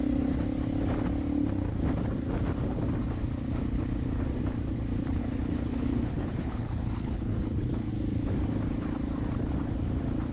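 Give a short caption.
Dirt bike engine running at a fairly steady pace while being ridden, over a low rumble.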